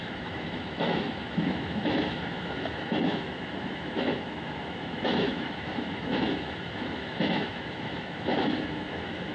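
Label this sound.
train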